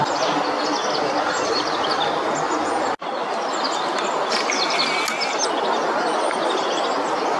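Outdoor ambience: a steady background hiss with many faint, short, high chirps, and one sharp click a little past the middle. The sound drops out for an instant a little over two and a half seconds in.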